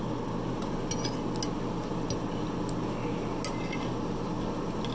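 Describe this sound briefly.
Metal fork clicking and scraping against a plate as food is scooped up: a scattering of light clicks.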